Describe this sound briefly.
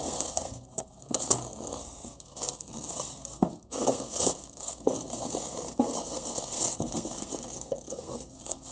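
Cardboard shipping box being opened and plastic-wrapped packages pulled out.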